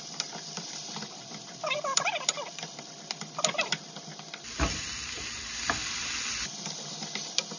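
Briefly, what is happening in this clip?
Onions, garlic and sausages frying with a steady sizzle in a nonstick frying pan, stirred with a wooden spoon that scrapes and knocks against the pan.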